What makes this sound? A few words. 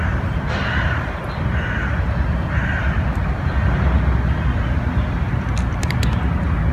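bird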